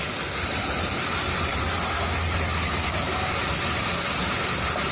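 Pork cecina frying in oil in a metal pan, giving a steady sizzling hiss.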